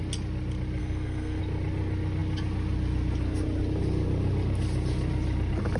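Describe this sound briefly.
Fishing boat's engine running steadily, a deep even drone, with a few knocks and clinks of gear handled on board.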